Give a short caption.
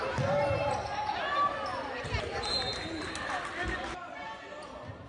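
A basketball being dribbled on a hardwood gym floor during play, with voices of players and spectators echoing in the gym.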